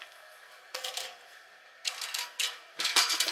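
Aluminium mess tin with a wire rack inside being handled and set down: three bursts of light metallic clattering and rattling, the last the loudest.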